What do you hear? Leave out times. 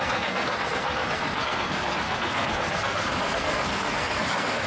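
Freight wagons of a steam-hauled goods train rolling past, their wheels clattering steadily over the rail joints.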